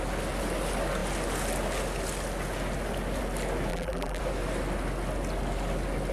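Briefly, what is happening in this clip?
A boat's engine running with a steady low drone, under a loud rush of wind and water on the microphone.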